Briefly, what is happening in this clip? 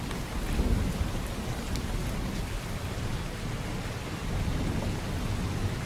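Steady rain with low rolling thunder rumbles.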